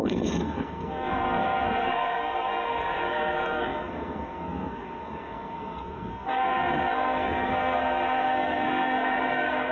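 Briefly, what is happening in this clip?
Freight locomotive air horn, distant, sounding the long-long-short-long grade-crossing signal; each blast is a chord of several steady tones. After the last long blast, unsteady low rumbling noise carries on.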